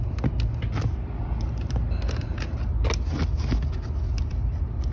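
Pleated cabin air filter being pressed and worked into its plastic tray: irregular sharp plastic clicks and paper crinkles, over a steady low rumble.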